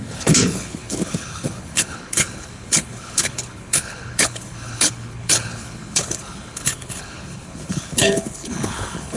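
Steel ice chisel chopping open a refrozen ice-fishing hole: a run of sharp strikes, about two a second, with a last strike near the end that rings.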